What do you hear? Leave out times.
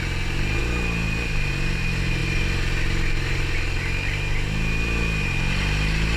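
Yamaha YZF-R6's 600cc inline-four engine running at low road speed.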